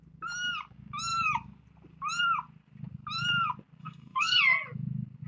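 Kitten mewing over and over, five high calls about a second apart, each rising and then falling. A low purr runs underneath.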